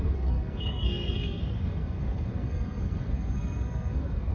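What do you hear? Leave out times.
City street traffic: a steady low rumble of passing cars that slowly grows quieter.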